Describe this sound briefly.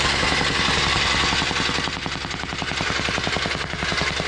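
Gasoline jumping-jack rammer running at full throttle.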